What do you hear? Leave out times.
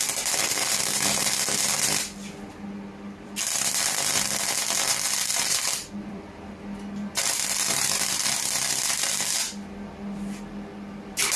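MIG welder laying short weld beads on a steel screwdriver shaft.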